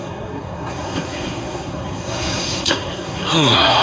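A man's long breathy sigh, falling in pitch, near the end, after one sharp click about three seconds in.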